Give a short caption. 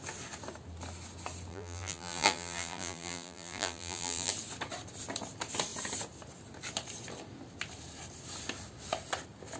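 A sheet of A4 paper being folded into a paper airplane by hand: rustling, with short sharp scrapes and taps at irregular moments as fingers press and run along the creases.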